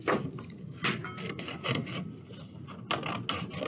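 Plastic marker rolling across a countertop and falling off it: a scraping roll broken by several sharp knocks, the loudest just after the start.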